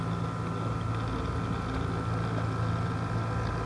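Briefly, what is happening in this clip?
HO scale model train running past on its track.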